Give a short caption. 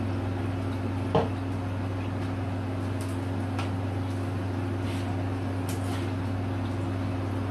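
Steady low mechanical hum of a small room.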